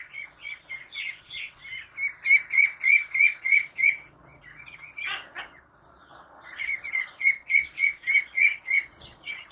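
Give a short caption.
Young ducklings peeping.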